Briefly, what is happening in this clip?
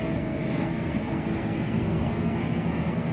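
Bus engine and drivetrain running with road rumble, heard from inside the driver's cab, a steady drone while the bus is under way.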